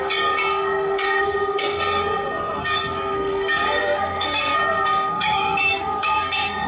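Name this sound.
temple bell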